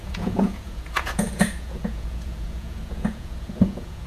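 Irregular light metal clicks and knocks of a wrench and hydraulic hose fitting being handled on a wooden workbench, the sharpest about one and a half seconds in and again near the end, over a steady low hum.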